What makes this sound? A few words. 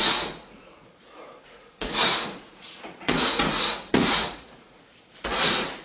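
heavy bag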